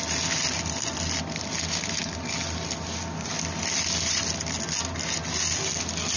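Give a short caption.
Irregular rustling and crinkling handling noise over a steady low hum of shop background.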